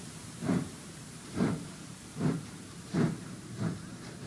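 DB Class 41 steam locomotive 41 018, a two-cylinder 2-8-2, starting away: six exhaust chuffs that come quicker as it gathers speed and weaken toward the end, over a steady hiss.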